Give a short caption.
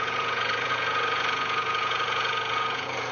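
Makita scroll saw running, its reciprocating blade cutting through painted plywood as the piece is guided by hand. The motor's hum and the blade's rasp are steady.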